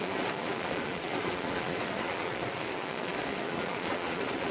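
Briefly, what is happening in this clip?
Steady rushing background noise, with faint scratchy ticks of a paintbrush being stroked over wood.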